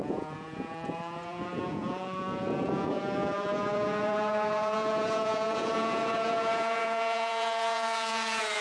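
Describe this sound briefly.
Goped GSR46R stand-up scooter's 46cc two-stroke engine at high speed passing by: it grows louder as it approaches.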